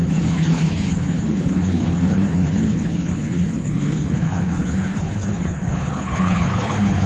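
Engine of a Nissan 180SX drift car running steadily, growing louder near the end as the car comes into the corner.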